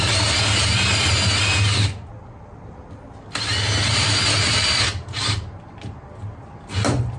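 Ryobi cordless drill boring holes into a pine block. The motor whines for about two seconds, stops, runs again for about a second and a half, then gives a short burst, with a sharp knock near the end.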